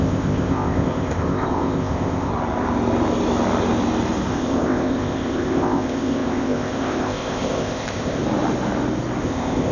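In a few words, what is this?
truck engine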